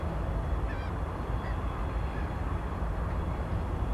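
VL10 electric locomotive approaching slowly along the station tracks, a steady low rumble. A few faint short high chirps come about a second in.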